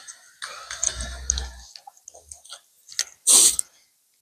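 Light scratching and rustling of a cardboard template against the car's rear panel as it is marked, then one short, loud noisy burst about three seconds in.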